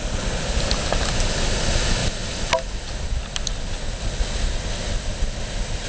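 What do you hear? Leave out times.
Strong gusty wind blowing through trees and buffeting the microphone, with a steady hiss of rain.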